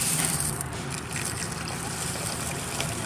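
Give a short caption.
Dry red rice grains poured into a metal pot with a hissing rattle.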